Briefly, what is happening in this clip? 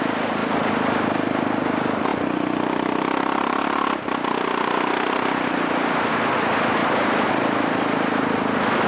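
Motorcycle engine running at a steady speed while riding along a dirt road, over a steady rush of noise.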